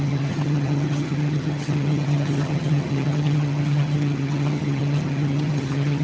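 Steady low hum of a large train-station concourse, with faint scattered ticks.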